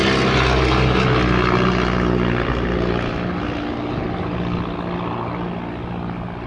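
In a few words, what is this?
propeller aircraft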